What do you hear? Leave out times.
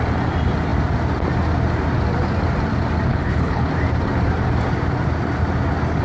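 Bus diesel engine running steadily as the bus manoeuvres slowly and turns, a low rumble muffled by the phone's microphone.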